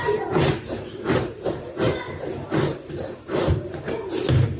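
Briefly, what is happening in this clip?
Brioche yeast dough being kneaded by hand on a hard tiled counter.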